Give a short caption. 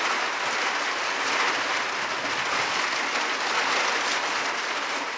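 Heavy cloudburst rain pouring onto a tiled terrace.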